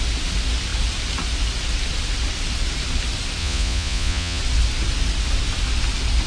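Steady rushing noise with a strong low rumble underneath and a few faint ticks.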